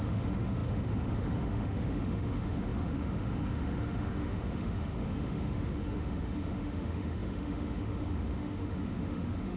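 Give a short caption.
Steady low roar of drive-through car-wash air dryers blowing on the car, heard from inside the car.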